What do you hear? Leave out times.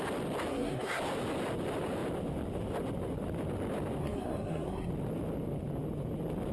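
Freefall wind rushing and buffeting over a skydiver's camera microphone, a loud steady roar of noise.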